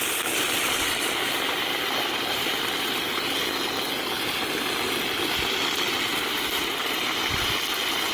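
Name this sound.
frying meat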